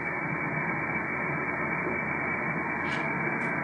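RTL-SDR receiver in lower-sideband mode playing ham-band static with no station tuned in: a steady, even hiss, thin and muffled because the sideband filter cuts off the top.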